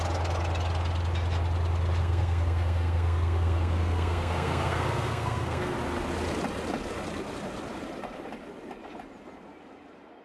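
Diesel train passing: a steady low engine drone with running rumble that fades away over the second half.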